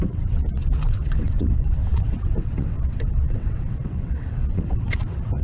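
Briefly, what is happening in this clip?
Wind buffeting the microphone and choppy water lapping against a plastic kayak hull.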